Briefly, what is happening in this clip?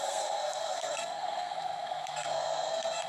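Steady mid-pitched whine of small electric motors and gearing in radio-controlled construction models.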